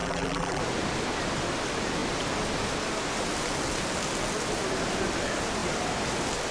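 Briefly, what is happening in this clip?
Fast-flowing Mandakini River, a steady, loud rush of white water.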